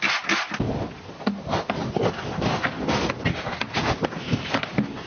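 Irregular clicking, rustling and spraying from handling cleaning things. Near the end a handheld cordless window vacuum switches on and runs with a steady hum as it sucks dirty water off the glass.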